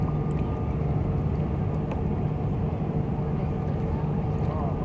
Soundscapes > Nature
East River- Calm Night hellgate bridge Queens New York
East River New York in Astoria Queens. Calm river. Stereo. Field recording using two comica vm40 mics.